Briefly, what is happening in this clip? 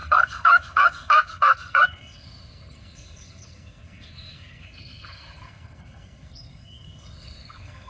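Turkey yelping.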